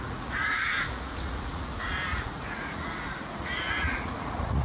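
Birds calling in short, separate calls: a loud one about a second in, two more just after two seconds, and another near four seconds, over a low background rumble.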